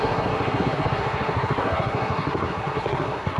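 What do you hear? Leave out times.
Suzuki Raider 150 carburetted motorcycle's single-cylinder engine running steadily on the road, with wind noise on the helmet microphone and occasional short knocks.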